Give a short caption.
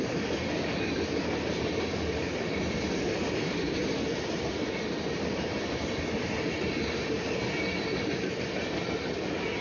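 A freight train of loaded ethanol tank cars rolling steadily past at a grade crossing: a continuous rumble and clatter of steel wheels on the rails.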